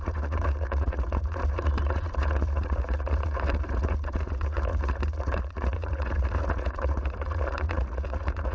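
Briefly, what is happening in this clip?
Continuous wind buffeting and rattle on a camera fixed to the handlebars of a wheeled dog rig rolling fast along a gravel forest track, with a constant low rumble and fine irregular rattling from the wheels and frame.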